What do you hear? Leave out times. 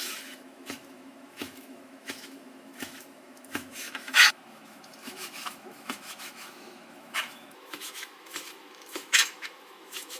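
Kitchen food preparation: irregular rubbing and scraping strokes with sharp taps, scattered unevenly. A low steady hum sits underneath.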